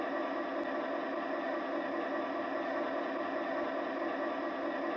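Diesel engine running sound from the DCC sound decoder of an LGB Southern Pacific SD40 G-scale model locomotive, played through the model's small onboard speaker while the locomotive stands still. The sound is steady and even, thin with little low end.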